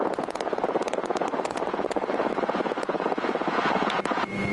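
Small airplane's piston engine running at low power, heard from the cockpit as a fast, even train of firing knocks. About four and a half seconds in, a steady buzzing hum with a thin high tone takes over.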